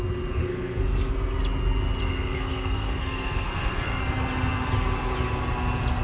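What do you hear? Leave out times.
Electric motors and propellers of radio-controlled model airplanes running overhead, a steady drone whose pitch drifts slowly.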